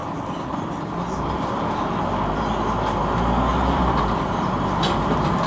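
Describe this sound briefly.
Inside a Scania NewOmnicity city bus on the move.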